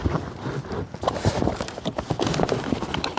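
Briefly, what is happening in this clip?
Old convertible top fabric and its retaining edge being yanked and pried out of the body channel by hand: a string of irregular knocks and clicks with rustling.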